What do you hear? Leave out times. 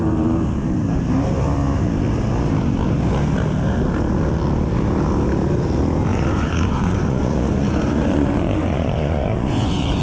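Dirt bike engine ridden on a motocross track, its revs climbing and dropping again and again.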